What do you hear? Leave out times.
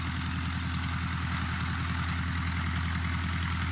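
A British Aircraft Eagle light aircraft's piston engine and propeller running steadily at low throttle while it taxis.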